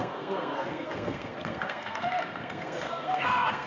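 Footballers shouting and calling to each other during play, over a noisy outdoor background with a few sharp knocks, the loudest calls high-pitched near the end; the sound changes abruptly just before the end.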